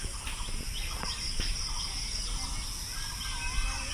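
Steady high-pitched chorus of insects, with faint wavering bird calls over it. There are a few sharp clicks and a low rumble of handling noise as the phone is carried.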